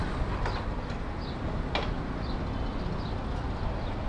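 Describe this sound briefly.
Royal Enfield Classic 350's single-cylinder engine running at low speed in street traffic, heard from the rider's seat.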